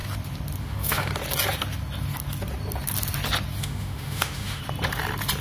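Stiff wallpaper sample pages of a large catalogue being turned by hand, with short rustles and crackles of paper a few times, over a low steady hum.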